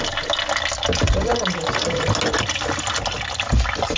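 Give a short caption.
Water running and trickling from a disconnected mixer-tap supply hose into a mug, with a couple of dull knocks from handling the fittings. The water keeps coming because the shut-off valve is not holding.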